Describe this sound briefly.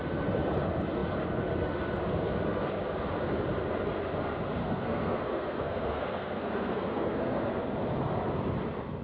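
Airbus A330 MRTT tanker-transport's jet engines running as it lands and rolls out along the runway: a steady jet noise with a high fan whine that slides slowly in pitch.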